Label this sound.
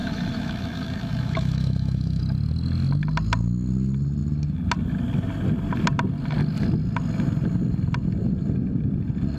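wind noise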